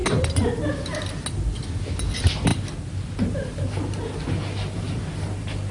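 Serving cutlery clinking and scraping against a platter and china plate as food is served at the table: scattered light clicks and clinks.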